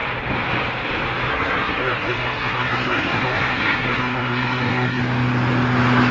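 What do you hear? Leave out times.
Twin Pratt & Whitney Canada PW308C turbofans of a Dassault Falcon 2000LX business jet running as it taxis.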